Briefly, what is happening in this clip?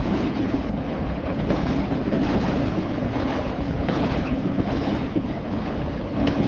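Freight train of autorack cars rolling past close by: a steady rumble of steel wheels on rail, with repeated clacks as the wheels cross the rail joints.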